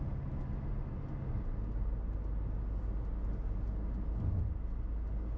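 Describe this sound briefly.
A car driving: steady engine hum and road rumble.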